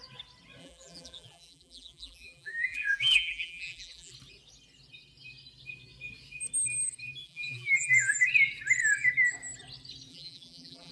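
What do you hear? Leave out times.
The small motor and belt drive of a model tractor run with a rapid, even pulsing beat.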